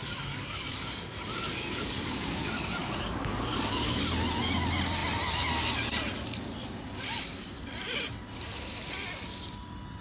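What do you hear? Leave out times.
Small electric motors and geartrains of radio-controlled scale crawler trucks whining, the pitch rising and falling as the throttle changes.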